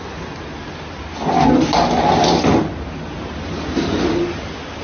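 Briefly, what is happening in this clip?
Wicker patio furniture dragged across a tile floor, the legs scraping with a squealing tone.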